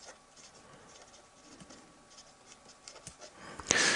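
A felt-tip marker writing on paper, heard as a few faint ticks and scratches in near silence.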